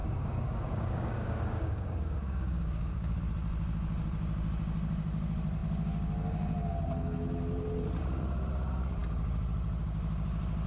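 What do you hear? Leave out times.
On-board sound of a 1000cc sportbike on track, over wind rush. The engine runs steadily at high revs.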